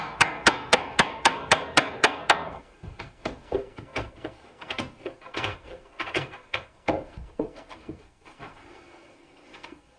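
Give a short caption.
Hand tools working pine boards.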